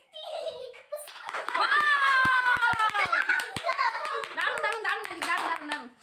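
Children shouting and squealing as they play, one long squeal falling slightly in pitch, over hand claps. About two and a half seconds in comes a quick run of about six dull thumps.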